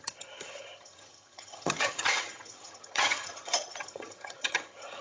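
Carpet power stretcher being moved and worked for another stretch: light rustling, then two sharp clacks about one and a half seconds in and a louder knock about a second later, with lighter clicks after.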